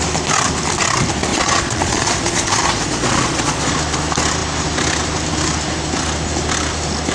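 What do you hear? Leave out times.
Show-jumping horse cantering on a sand arena.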